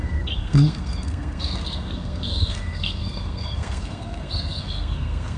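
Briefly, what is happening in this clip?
Small birds chirping.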